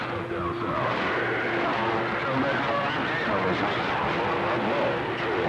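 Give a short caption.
CB radio receiving on channel 6 (27.025 MHz) during skip: a jumble of distant voices talking over one another through static, none of them clear.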